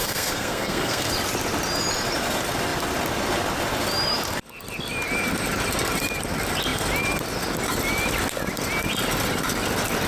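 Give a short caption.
Wood fire burning on a titanium campfire grill, crackling and popping with a steady hiss of flame. Birds chirp in short calls over it.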